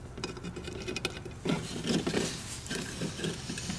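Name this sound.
handling noise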